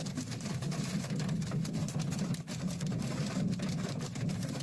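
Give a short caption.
Hailstones pelting a car's roof and windshield, heard from inside the car: a dense, unbroken clatter of hits over a low steady hum.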